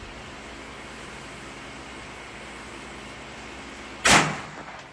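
A single .22 LR handgun shot about four seconds in, sharp and loud with a short ringing tail, fired over a chronograph. A steady low hiss of background noise comes before it.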